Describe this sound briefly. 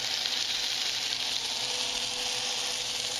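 Cooking oil sizzling in a hot frying pan: a steady hiss.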